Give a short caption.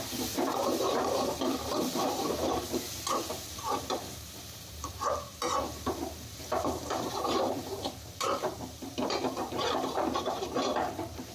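A slotted metal spatula stirs and scrapes fried potatoes and onions around a hot pan, with sizzling.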